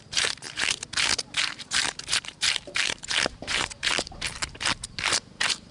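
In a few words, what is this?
fish scaler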